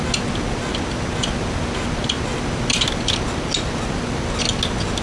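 A scattering of light, sharp clicks and taps at irregular intervals, the loudest about two and a half and three and a half seconds in: small watchmaking tools and parts being handled on the bench, over a steady faint hiss.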